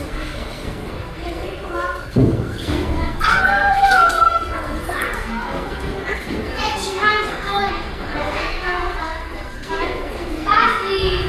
refrath, mohnweg, waldorf schule, vor schulbeginn
soundmap: refrath/ nrw
schuleingang, morgens, schritte, stimmen, em sirenen, ball hüpfer, schlüsseklingeln, die schulklingel
project: social ambiences/ listen to the people - in & outdoor nearfield recordings